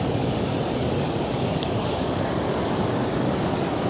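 Sea waves breaking and washing in among boulders on a rocky shore: a loud, continuous rush of surf.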